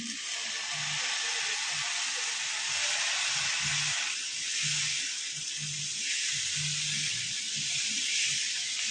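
Dosa batter sizzling on a hot griddle as it is ladled on and spread out in a spiral; the hiss starts suddenly as the batter first hits the pan and keeps on steadily, easing a little about halfway through.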